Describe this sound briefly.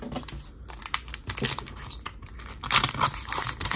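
Foil wrapper of a Panini Prizm basketball card pack being torn open and crinkled by hand.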